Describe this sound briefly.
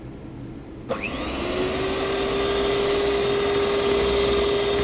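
Electric hand mixer beating egg whites.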